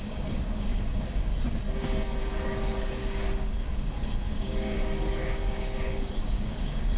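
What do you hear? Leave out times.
Steady rumble of a freight train running alongside, heard from inside a moving car, while the lead diesel locomotive's multi-note air horn sounds up ahead.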